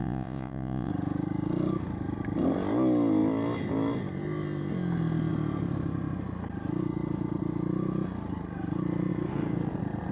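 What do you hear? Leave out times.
Pit bike engine running while being ridden, its revs rising and falling as the throttle is worked.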